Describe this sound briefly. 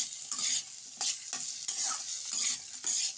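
Metal spatula stirring and scraping chopped vegetables and red lentils around a non-stick wok, quick repeated scrapes over the sizzle of frying oil.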